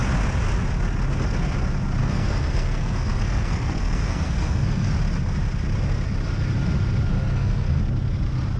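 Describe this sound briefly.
Honda VFR800's V4 engine running at road speed under heavy wind rush on the microphone.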